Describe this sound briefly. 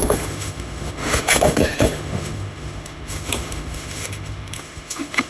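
Plastic ready-meal packaging being handled, with scattered crackles and clicks.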